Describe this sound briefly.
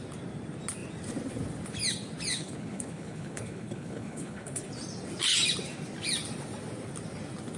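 Caged parakeets giving short, sharp screeching calls that fall in pitch, about seven in all, several in quick pairs.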